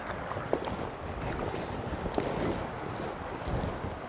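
Small mountain stream flowing over a shallow riffle: a steady rush of moving water, with a few faint ticks.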